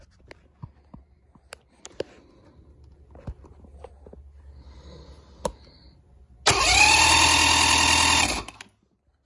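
Electric starter cranking a 1989 Mercury 45 hp four-cylinder two-stroke outboard for about two seconds, rising quickly in pitch as it spins up, then steady until it stops abruptly. The engine turns over without firing because the ignition has lost spark. A few small clicks and taps come before it.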